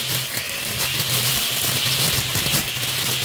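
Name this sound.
string trimmer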